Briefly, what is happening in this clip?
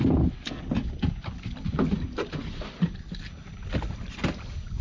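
Gear knocking and clicking against a small wooden boat while a fishing longline is set in shallow water, over a low rumble of wind and water. The knocks are short and irregular and come throughout.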